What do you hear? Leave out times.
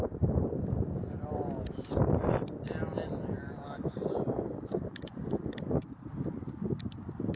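Wind buffeting the microphone, with scattered clicks and knocks from handling a small plastic folding drone on a wooden table.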